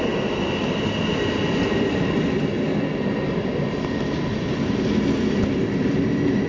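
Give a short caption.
Aeroexpress double-deck electric train, a Stadler KISS, running past close by.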